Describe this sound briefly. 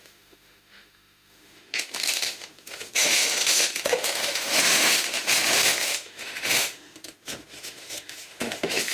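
Clear plastic bags full of small plastic building bricks crinkling and rustling as they are handled, together with cardboard packaging being opened and slid about. It comes in bursts.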